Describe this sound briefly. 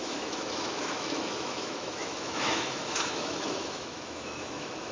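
Liebherr R 980 demolition excavator at work, a continuous rumble and clatter of breaking concrete and falling debris.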